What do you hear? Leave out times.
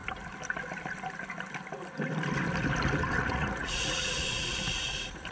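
Scuba diver breathing through a regulator underwater: a hissing inhale.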